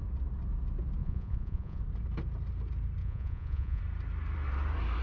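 Volkswagen Kombi van driving on a paved road, heard from the cab: a steady low engine drone with road noise. Near the end a hiss rises as an oncoming car passes.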